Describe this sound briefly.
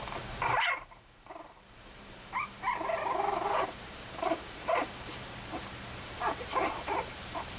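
A litter of very young puppies whining, squeaking and grunting on and off, with short rising and falling cries.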